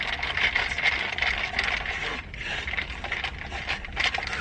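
A plastic straw stirring a drink in a plastic cup, rubbing and scraping against the inside of the cup, with a short break about halfway through.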